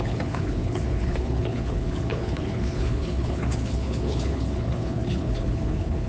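Steady low rumble of room background noise with a faint steady hum, broken by scattered light clicks and rustles.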